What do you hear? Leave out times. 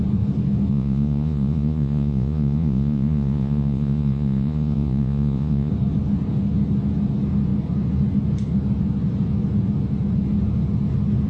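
Steady low mechanical drone that holds even throughout, with a strong hum near the bottom of the range.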